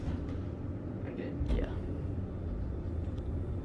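Traction elevator car riding upward, heard from inside the cab as a steady low rumble that swells about one and a half seconds in as the car gets under way.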